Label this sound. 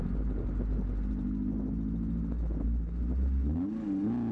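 car exhaust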